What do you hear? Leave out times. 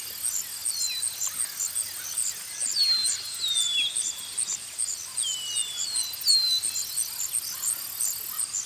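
Pond-side nature ambience.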